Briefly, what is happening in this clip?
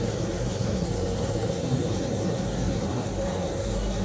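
Jet trainer's engine heard from inside the cockpit in flight: a steady loud rush with a high whine that slowly rises and falls in pitch several times.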